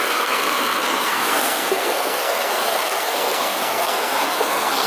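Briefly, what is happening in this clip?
Small forest stream running over stones: a steady, gentle rushing.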